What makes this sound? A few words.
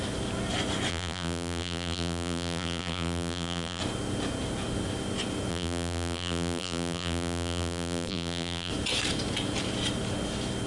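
cardstock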